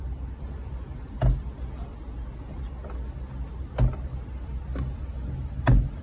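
A handful of short, light knocks and clicks, about five in all, with the loudest about five and a half seconds in, over a low steady rumble. The sound comes from hands handling the closed Acer Extensa 15 laptop on a desk.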